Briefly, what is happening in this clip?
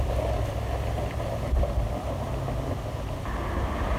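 Push broadcast spreader rolling over grass while it throws grass seed.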